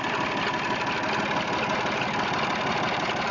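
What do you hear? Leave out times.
Massey Ferguson 250 tractor's three-cylinder Perkins diesel engine idling steadily.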